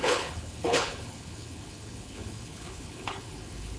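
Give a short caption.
Crabs boiling in a large stainless-steel pot, stirred with a long-handled metal skimmer: steady bubbling of the boiling water, with a few splashes and clinks of the skimmer against the pot.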